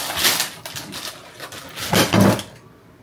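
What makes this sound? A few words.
baking paper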